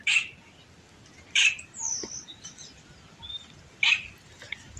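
White-naped jays (cancão) calling in the scrub: three short, sharp calls spread over several seconds, with a higher whistled note that bends in pitch just after the second.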